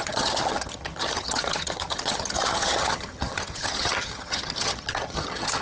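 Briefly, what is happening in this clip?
Clear plastic zip-lock bags crinkling and rustling as they are handled, opened and emptied, with scattered light clicks throughout.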